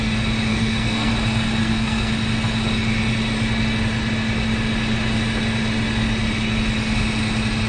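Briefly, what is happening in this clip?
Steady hiss of a lit glassblowing bench torch over a constant low mechanical hum, unchanging throughout.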